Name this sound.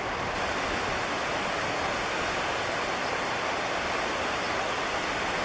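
river rapids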